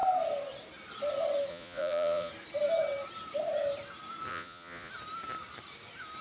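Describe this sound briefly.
A dove cooing.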